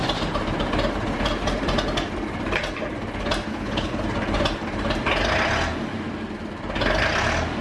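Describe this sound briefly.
McCormick International 434 tractor's four-cylinder engine running steadily at idle, freshly started and being run up after an oil and filter change to fill the new filter and check for leaks.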